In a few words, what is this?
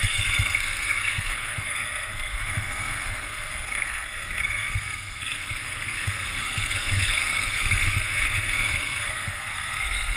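skiing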